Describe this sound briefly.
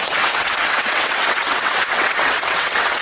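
Audience applauding.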